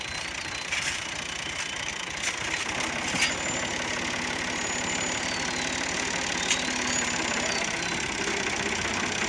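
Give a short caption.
New Holland (Fiat) 480 tractor's three-cylinder diesel engine running steadily, with a scattering of sharp clinks from shovels digging sand and stones around the wheels.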